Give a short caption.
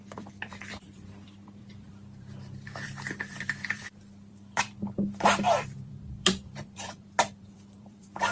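Flat spatula spreading a thick coat of white acrylic pouring paint over a primed cotton canvas.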